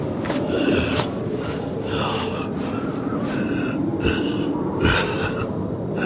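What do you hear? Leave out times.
A wounded man's heavy, ragged breathing.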